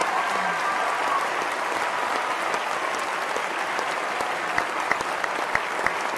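Large audience applauding steadily. From about four seconds in, one person's claps stand out, sharp and even, about three a second.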